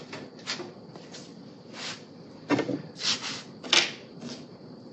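Feeler gauge set being handled to pick out the 0.030-inch blade for checking a piston ring's end gap: thin steel blades flipped and slid against one another in a string of about eight short, light rustles and clicks, the loudest about three and four seconds in.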